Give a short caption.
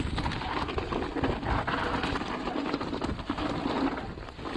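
Mountain bike riding down a rough trail: tyres rolling over dirt and rock with a constant clatter of knocks and rattles from the bike.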